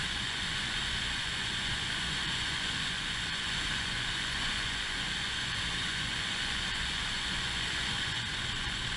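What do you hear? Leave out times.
Single-engine Cessna's piston engine and propeller running steadily in flight, with a strong, even rush of wind over a GoPro suction-cupped to the outside of the fuselage.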